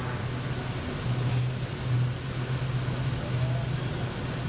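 Water flowing in a steady rush across the flat, dark basin of an indoor fountain, with a steady low hum underneath.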